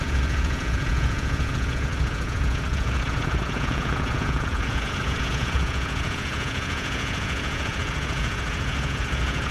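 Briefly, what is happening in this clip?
Helicopter in flight, heard from its open cabin doorway: steady engine and rotor noise, loudest in the low range.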